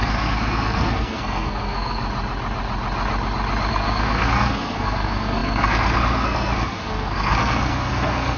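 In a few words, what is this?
snowcat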